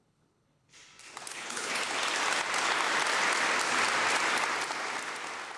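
Audience applauding: clapping breaks out about half a second in, swells to a full round of applause, then thins out near the end.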